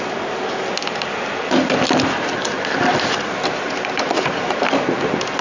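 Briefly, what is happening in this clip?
Handling noise from a plastic-wrapped parcel being unpacked.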